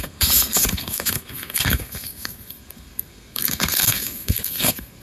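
Thin clear plastic card sleeve crinkling and rustling as a trading card is slid into it by hand, in scattered short bursts with a quiet pause in the middle.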